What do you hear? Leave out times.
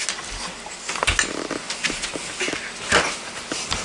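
Irregular knocks, clicks and thumps from a large dog moving about on a hard floor, with several louder thumps scattered through.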